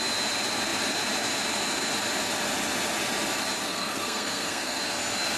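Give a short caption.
Deerma DX118C 400-watt corded stick vacuum cleaner running steadily at full suction: a quite loud, constant rush of air with a high, steady motor whine.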